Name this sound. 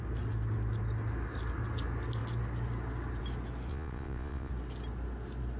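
background hum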